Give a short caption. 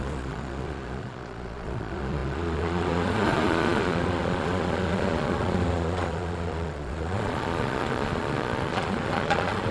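Diesel engines of a Tigercat grapple skidder and a Tigercat log loader working, the revs rising and falling in swells as the machines move and lift, with a thin high whine coming and going over the engine noise.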